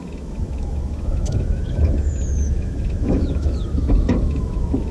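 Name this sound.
whine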